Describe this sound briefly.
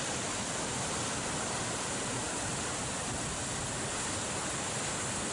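Lady Evelyn Falls, a broad curtain waterfall on the Kakisa River, giving a steady, loud rush of falling and churning water.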